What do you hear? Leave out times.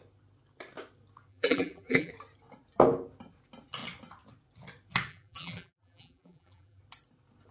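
Metal spoons clinking and scraping against a glazed ceramic bowl as a salad is tossed: a string of separate sharp clicks and knocks, some with a brief ring.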